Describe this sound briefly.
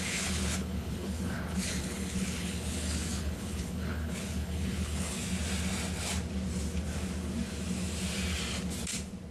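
A comb drawn through long hair close to the microphone: repeated scratchy strokes and small clicks.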